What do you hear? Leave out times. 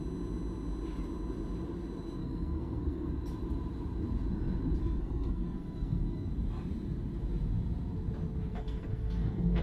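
Stadler Variobahn tram running along its track, heard from inside the driver's cab.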